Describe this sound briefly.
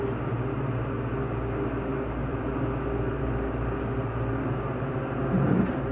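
A 1989 Dover hydraulic service elevator cab in operation: a steady hum and low rumble with a few held low tones.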